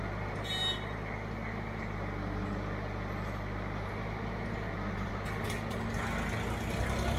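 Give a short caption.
Diesel engines of a farm tractor and a backhoe loader running steadily.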